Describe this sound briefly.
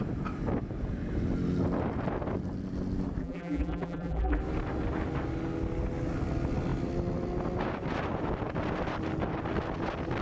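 Motorcycle engine running under way.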